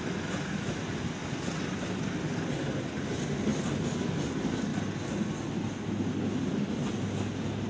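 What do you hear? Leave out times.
Passenger coaches of a long-distance train passing straight through a station at speed: a steady rumble of wheels on the rails with clickety-clack over the rail joints.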